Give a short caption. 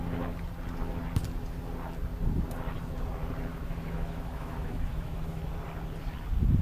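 Players' shouts carrying across an outdoor football pitch over wind on the microphone and a steady low drone.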